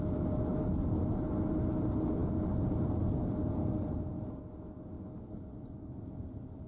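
Engine and road noise of a moving car heard inside its cabin: a steady rumble with a faint steady hum, which drops in level about four and a half seconds in.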